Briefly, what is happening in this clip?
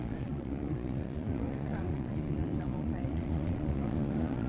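City street ambience: a steady low rumble like distant traffic.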